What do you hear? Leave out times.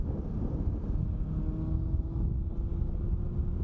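Steady wind rush on a helmet-mounted microphone at highway speed, with the Kawasaki ZRX1100's inline-four engine running underneath.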